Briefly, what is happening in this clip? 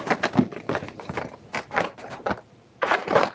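Inflated latex balloons rubbing against each other and against the hands as two balloon nozzles are tied together.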